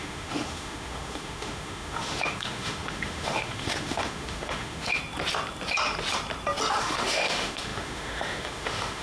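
Someone eating chicken fried rice close to the microphone: chewing with irregular lip smacks and mouth clicks, busiest in the middle.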